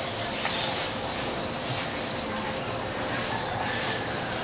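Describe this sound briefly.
Steady high-pitched insect whine.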